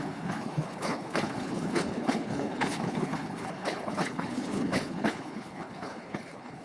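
Narrow-gauge railroad cars rolling slowly past, wheels clicking irregularly over the rail joints over a steady rumble, growing a little fainter toward the end.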